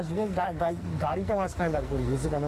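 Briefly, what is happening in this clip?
A man talking over street traffic, with a heavy vehicle's engine rumbling close by.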